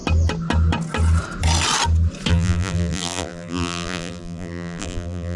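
A brick trowel tapping on a spirit level laid across the top of freshly laid bricks, a quick run of light taps about four a second to bed the bricks down level. Then come two short, loud scrapes about one and a half and three seconds in.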